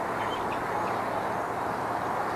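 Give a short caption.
Outdoor ambience: a steady background rush with scattered short bird chirps.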